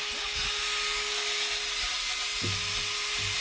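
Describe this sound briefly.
Handheld electric angle grinder grinding the ends of metal screws flush with the floor, its steady motor whine under a harsh grinding hiss. The pitch sags and recovers as the disc bites.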